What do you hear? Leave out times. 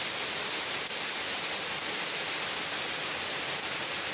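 Steady rain falling on leafy trees and grass, an even hiss throughout.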